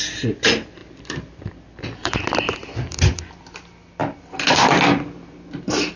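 Household handling noises: a string of knocks, clicks and clatters as things are moved about, with a brief louder rustling burst about five seconds in.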